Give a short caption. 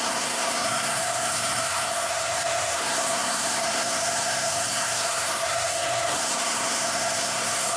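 RF45 CNC milling machine cutting 3D lightening panels into a 1911 pistol slide with a small end mill.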